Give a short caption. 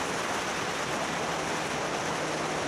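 Motorcycle engine running while riding, under a heavy rush of wind on the microphone.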